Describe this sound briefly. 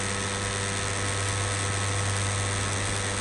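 Engine of a radio-controlled Piper model plane running steadily in flight, heard up close from a camera on the wing, with a constant rush of airflow.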